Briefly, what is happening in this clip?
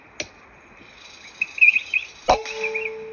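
Wild birds chirping and calling in the forest canopy, over and over.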